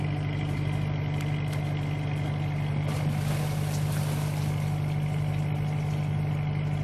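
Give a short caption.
Boat engine idling steadily, a constant low hum with no change in pitch.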